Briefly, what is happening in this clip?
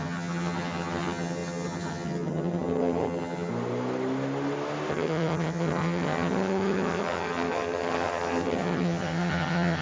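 Turbocharged BMW 2 Series engine running on a chassis dynamometer under the driver's throttle, with the dyno rollers and tyres adding a steady rushing noise.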